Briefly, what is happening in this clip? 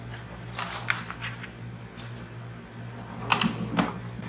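A Teflon sheet handled over a T-shirt on a heat press: soft rustles and a few sharp crinkles.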